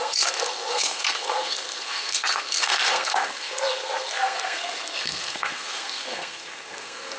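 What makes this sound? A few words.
birds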